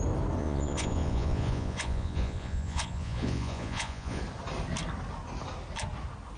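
Clock ticking steadily, once a second, over a low rumble that fades.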